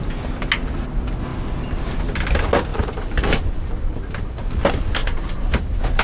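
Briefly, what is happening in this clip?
Scattered knocks and clicks of footsteps and handling as a person climbs down wooden companionway steps into a small sailboat's cabin.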